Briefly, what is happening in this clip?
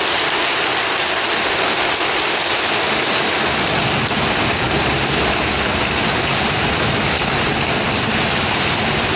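Hail falling and pattering down in a dense, steady hiss.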